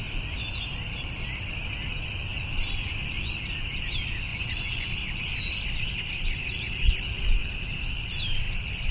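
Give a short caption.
Outdoor ambience of small birds chirping in the distance, many short quick calls sliding up and down. Under them is a steady high-pitched hum and a low rumble.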